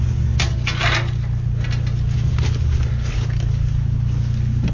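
Off-road vehicle engine idling steadily close by, with a few short rustling noises near the microphone about a second in and again near the middle.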